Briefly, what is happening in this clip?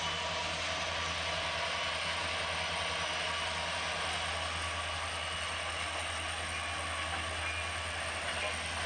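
A slow train passing close by: Union Pacific diesel locomotives hauling the unpowered Big Boy 4014 steam locomotive, with a steady low engine drone and rolling wheel and rail noise.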